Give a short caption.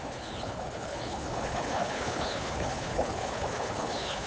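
Steady wash of ocean surf, with four short high bird chirps, each dropping in pitch, scattered through it.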